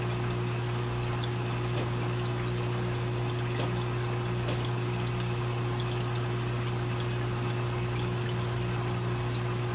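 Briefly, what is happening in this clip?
Aquarium filter running: water steadily trickling and splashing into the tank, over a constant low hum from the pump.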